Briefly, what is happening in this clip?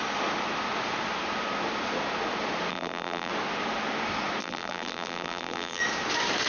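Steady background noise while waiting at a Schindler elevator.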